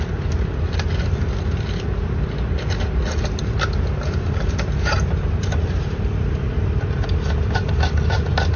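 Small scattered clicks and scrapes of a wire being worked back into a terminal lug inside a metal air-conditioner disconnect box, over a steady low hum.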